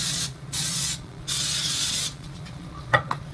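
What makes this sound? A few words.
spray can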